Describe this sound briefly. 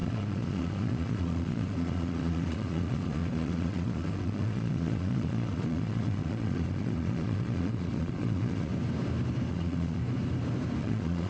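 Steady cabin noise of an Embraer ERJ-135 regional jet climbing out after takeoff: an even, loud rush of engine and airflow with a faint steady whine on top.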